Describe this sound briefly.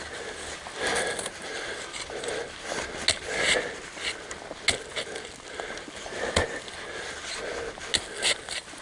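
Ice axe and boots striking firm snow in a steep climb.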